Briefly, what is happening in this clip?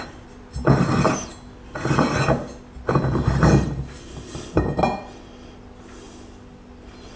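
Threaded metal bottom valve of an antique beer hand-pump cylinder being unscrewed by hand.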